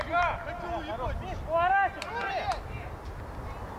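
Footballers' voices calling out on the pitch: a few short, distant shouts near the start and again about two seconds in, quieter in the last second. Low wind rumble on the microphone runs underneath.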